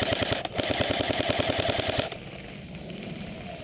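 Airsoft rifle firing on full auto: a rapid, even stream of shots that breaks for an instant under a second in, resumes, and stops a little after two seconds in.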